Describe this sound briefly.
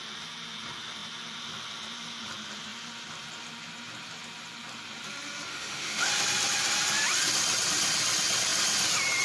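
Cordless drill turning an NSU Maxi 175's Ultramax camshaft drive, its three connecting rods working back and forth in a vise.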